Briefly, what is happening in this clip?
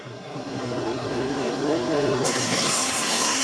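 Table saw running and ripping 1x12 boards to width, a loud steady whine with the blade cutting through the wood.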